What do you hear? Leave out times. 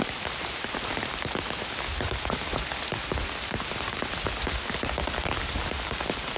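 Heavy rain: a steady hiss of rainfall, with drops striking an umbrella overhead as many sharp, irregular taps.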